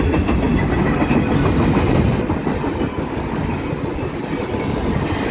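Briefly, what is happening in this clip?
Container cars of a long freight train rolling past at speed: a steady rumble and clatter of steel wheels over the rail joints.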